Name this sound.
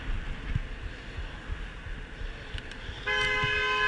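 vehicle horn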